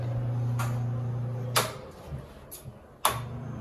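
A steady low hum, broken by a sharp click about two seconds in. It stays quieter for about a second and a half, then another sharp click comes and the hum starts again.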